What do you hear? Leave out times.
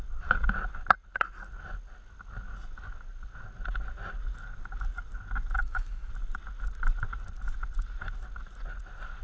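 Mountain bike descending rocky dirt singletrack, heard from a helmet camera: a steady rumble of wind buffeting the microphone and tyres rolling over dirt and stones. A few sharp knocks from bumps and the bike's parts, two of them late on.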